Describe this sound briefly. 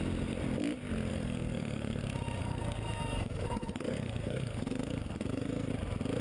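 Dirt bike engine running under load on a rough trail, its pitch rising and falling as the throttle opens and closes, with rattling from the bike over the rough ground.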